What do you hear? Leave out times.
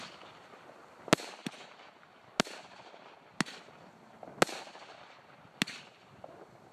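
Cosmic 'Flaming Phoenix' multi-shot firework cake firing.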